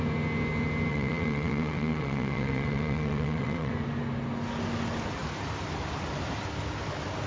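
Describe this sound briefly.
Slag pot carrier's engine running.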